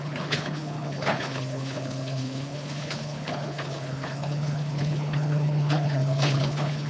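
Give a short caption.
Hitachi Zaxis 200-5G excavator's diesel engine running under working load while the machine pushes through undergrowth. It gives a steady drone whose pitch steps up and down a little a few times, with several sharp knocks and cracks.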